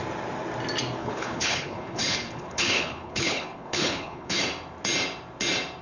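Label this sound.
hammer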